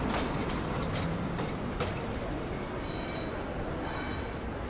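City street ambience: a steady low hum of traffic with scattered light clicks, then a high bell rings twice, about a second apart, each ring short.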